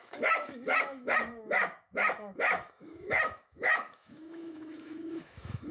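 Dog barking repeatedly, about two barks a second, stopping about four seconds in; a steadier, lower drawn-out sound follows near the end.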